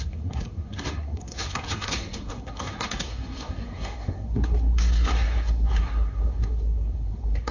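Stiff plastic inner-fender pieces clicking and tapping against each other as they are handled and pushed together by hand, in small irregular clicks. A low rumble joins in about halfway.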